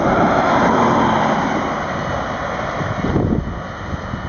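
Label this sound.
diesel railcar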